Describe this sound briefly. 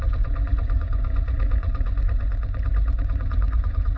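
Engine of a motorized outrigger fishing boat running steadily under way, a loud, fast, even pulse with a low hum.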